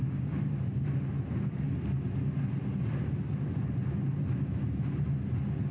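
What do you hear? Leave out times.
A troupe of 24 Festive Drums players beating large barrel drums together, a loud, dense drumming whose beats blur into a steady low rumble.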